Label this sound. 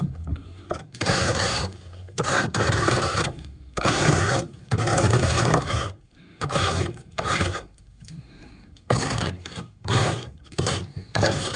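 frost scraping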